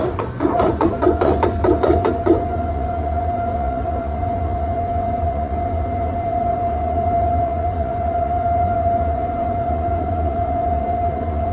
Soundscapes > Indoors
Immunoanaylyzer idling noises
Beeping and grinding noises that come from the machine when it is idling. An ELISA VIDAS immunoanalyzer. I took the recording with my iphone 14